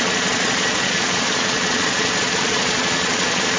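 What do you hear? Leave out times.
High-speed braiding machines running: a loud, steady mechanical din from the spindle carriers travelling round the machine bed, with a faint steady whine in it.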